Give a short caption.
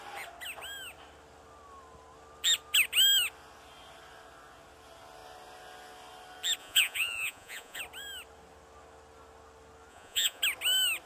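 Great kiskadee (bem-te-vi) calling loudly.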